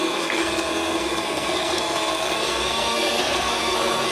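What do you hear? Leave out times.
Electric kitchen juicer motors whirring steadily: an electric citrus press spinning its reamer under orange halves alongside a cold-press juicer.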